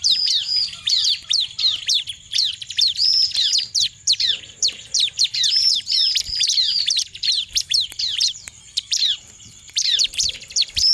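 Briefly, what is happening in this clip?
Bar-winged prinia (ciblek) singing loudly: fast runs of high, sharp chirps repeated in bursts with short pauses between them.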